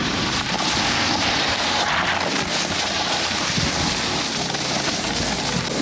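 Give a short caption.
Wind rushing over the microphone together with the steady hiss of a snowboard sliding through slushy spring snow.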